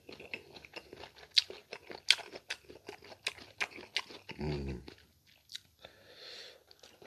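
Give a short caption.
Close-up crunching and chewing of raw green mango slices in a sauce, with crisp crunches throughout.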